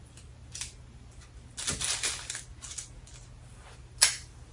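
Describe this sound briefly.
Metal squeeze-handle cookie scoop clicking and scraping as its lever sweeps dough out onto parchment paper: short, sharp snips, some single and some in quick clusters of two or three.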